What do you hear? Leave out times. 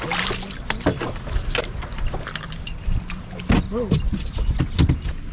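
Wind and choppy water against a bass boat, a steady low rumble, with sharp clicks and knocks as a small white bass and the tackle are handled and unhooked.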